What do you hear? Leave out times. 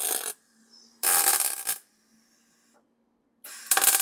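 MIG welder laying small tack welds on thin sheet steel, patching a VW Beetle fan shroud.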